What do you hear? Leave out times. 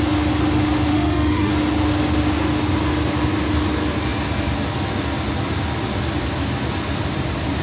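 Fiber laser denim-engraving machine running, with a steady blowing hum from its air and fume extraction.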